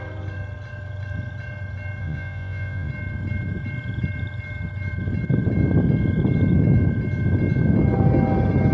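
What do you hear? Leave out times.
Railroad crossing bells ringing steadily while an approaching train's rumble grows louder.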